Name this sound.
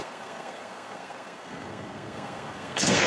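rifle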